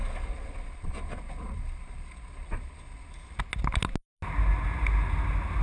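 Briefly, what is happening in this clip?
Rumble of wind and road noise on a camera mounted outside a BMW car, swelling and fading several times, broken by two abrupt cuts.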